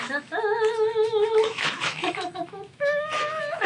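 A woman humming two held, slightly wavering notes, one about half a second in and a higher one about three seconds in, with plastic bubble-wrap packaging crinkling in her hands around them.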